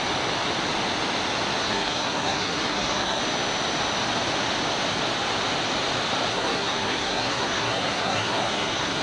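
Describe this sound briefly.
Waterfall rushing as water pours down over a wide rock terrace: a steady, even roar of falling water that does not change.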